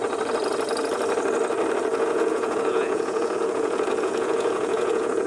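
Drill press running with a steady hum as a twist drill bit bores out a small pinion gear held in a vise, enlarging its bore to fit a 5 mm motor shaft.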